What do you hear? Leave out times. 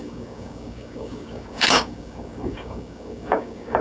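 A spatula knocking and scraping against a small glass bowl and measuring spoon while shortening is scraped into chocolate chips: a few separate short clicks and taps.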